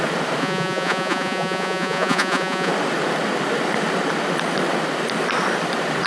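Gold panning in a creek: gravel and small stones clicking irregularly against green plastic gold pans as they are swirled and washed, over the steady hiss of flowing creek water.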